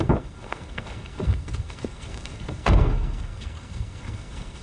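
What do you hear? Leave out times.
A small 4x4's door being shut.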